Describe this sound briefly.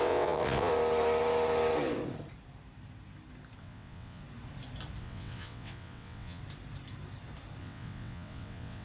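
Chainsaw running at high revs, cutting into a tree.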